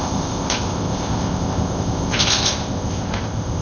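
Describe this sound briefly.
Egg trays knocking and clacking as they are handled and set down.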